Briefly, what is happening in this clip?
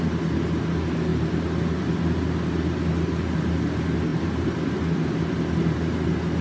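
Steady low hum and rumble of room background noise, with no speech.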